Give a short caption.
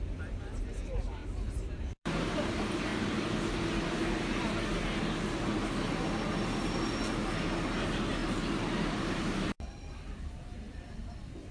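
A subway train running, heard from inside the car: a steady low rumble with faint passenger voices.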